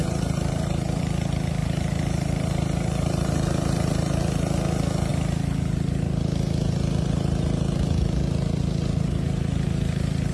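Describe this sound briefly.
An engine running steadily at an even speed: a constant, unchanging drone.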